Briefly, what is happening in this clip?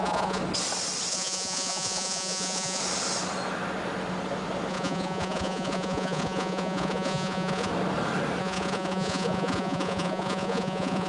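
Scania CN94UA OmniCity articulated city bus under way, heard from inside: steady engine hum and road noise.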